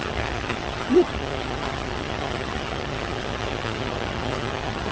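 Steady rushing of Multnomah Falls. About a second in there is one short cry that rises and falls in pitch.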